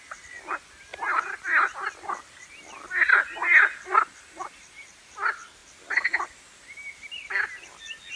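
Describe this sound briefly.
A chorus of frogs croaking among the reeds: many overlapping short calls and quick runs of pulsed croaks, rising and falling in activity without stopping.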